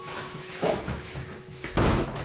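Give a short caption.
Kitchen cupboard doors and drawers being opened and shut, with items knocked and clattered about as someone rummages through them.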